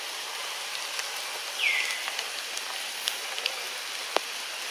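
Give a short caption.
Steady hiss of tropical forest ambience, with a few sharp clicks.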